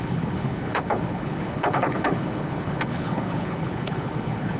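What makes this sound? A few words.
ambient noise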